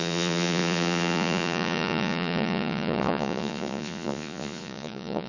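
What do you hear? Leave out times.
John Deere tractor's diesel engine running under load as it drives close past, pulling a field cultivator.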